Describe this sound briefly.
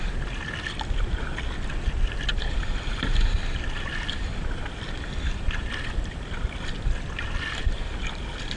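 Kayak paddle strokes on calm water: the blades dipping and pulling through.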